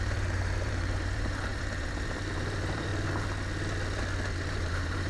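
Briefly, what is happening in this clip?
BMW F850GS Adventure's parallel-twin engine running at a steady, unchanging note as the motorcycle rides along a gravel trail.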